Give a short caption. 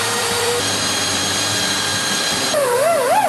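Power tools working a steel frame in quick succession: a cordless drill.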